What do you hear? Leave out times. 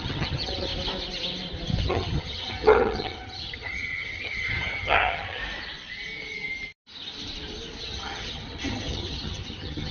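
Several dogs barking now and then over a busy background of clicks and knocks.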